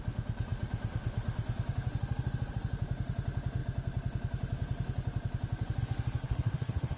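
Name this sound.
motorcycle engine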